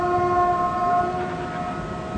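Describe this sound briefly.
Steady distant hum of heavy industry.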